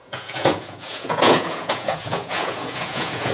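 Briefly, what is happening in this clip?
Cardboard shipping box being opened by hand.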